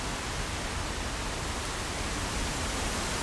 Recorded on a windy day in the forest at Sälsten, Härnösand. The recording was made with two omnidirectional microphones
Västernorrlands län, Norrland, Sverige, 18 September 2020, 14:35